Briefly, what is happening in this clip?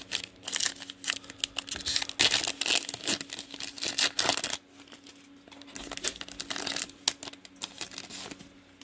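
A trading-card pack's foil wrapper being torn open and crinkled.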